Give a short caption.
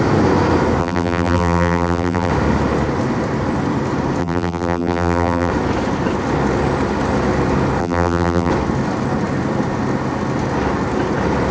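Detroit Diesel Series 60 diesel engine of a 2002 MCI D4000 coach running while the bus drives, heard from on board. Its hum steadily changes pitch and loudness a few times.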